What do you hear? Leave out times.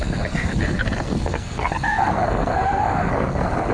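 Steady wind buffeting the microphone of a camera riding on a moving bicycle.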